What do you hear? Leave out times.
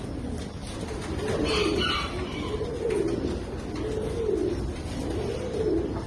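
Pigeons cooing.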